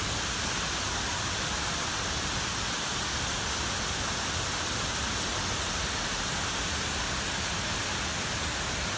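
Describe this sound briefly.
Shiraito Falls, dozens of thin streams of water pouring over a wide cliff into a pool, making a steady rush of falling water.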